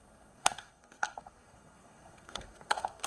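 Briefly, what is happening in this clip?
Sharp, irregular clicks, some single and some in quick clusters, as the screws clamping a hoverboard's wheel hub motor axle into the frame are tightened by hand.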